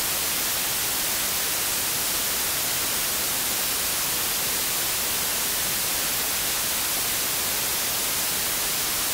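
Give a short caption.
Loud, steady static hiss, like white noise, with no change in level or pitch throughout.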